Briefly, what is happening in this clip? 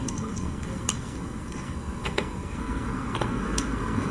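Scattered light clicks and ticks, about eight of them, as push-on wire connectors are handled and pressed onto the spade terminals of a metal-cased bridge rectifier, over a steady low background noise.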